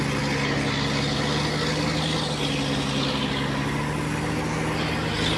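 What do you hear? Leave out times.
Heavy machinery's diesel engine running steadily.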